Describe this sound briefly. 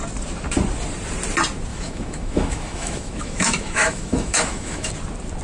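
Scattered small clicks and taps of fingers and hands on plates and small bowls as rice and curry are eaten by hand.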